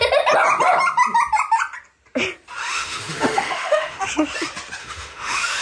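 A person laughing hard in quick repeated bursts for about two seconds. After a brief gap comes a fainter, steady noise.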